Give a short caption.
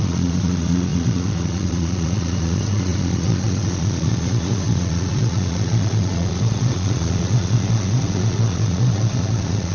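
2002 Pontiac Trans Am WS6's 5.7-litre LS1 V8 idling steadily while it warms up after a cold start, with no knocking.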